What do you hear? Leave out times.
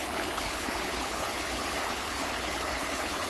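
Shallow river flowing over rocks: a steady rush of water.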